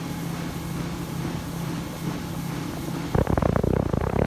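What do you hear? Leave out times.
Boat's outboard motor running steadily under way, a constant hum with water and wind noise.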